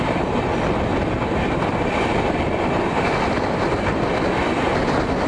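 Jan Shatabdi Express coach running at speed: a loud, steady rumble and rattle of wheels on the track.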